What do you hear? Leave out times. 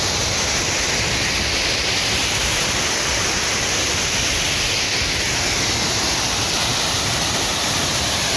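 Waterfall: a steady rush of falling water.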